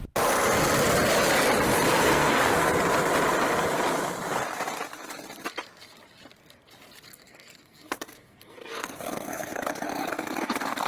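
Skateboard wheels rolling hard on asphalt, a steady gritty rumble. It drops away in the middle to a few sharp clacks of the board, then the rolling comes back loud near the end.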